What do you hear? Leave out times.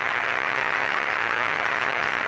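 A large crowd applauding steadily, a dense unbroken clapping that holds at the same level throughout.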